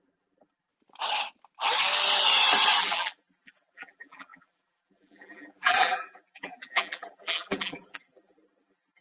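Cordless drill giving a short spin, then drilling a hole into the base of a CADAC Safari Chef 2 gas grill for about a second and a half. A few seconds later comes one sharp knock followed by a string of lighter clicks and knocks.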